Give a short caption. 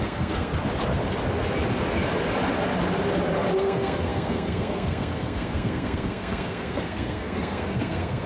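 A train running past close by: wheels clattering over rail joints and points.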